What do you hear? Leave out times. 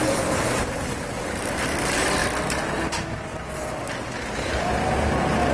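Switch LP SW turntable stretch wrap machine running: the turntable drive hums while stretch film unwinds off the carriage onto the turning load.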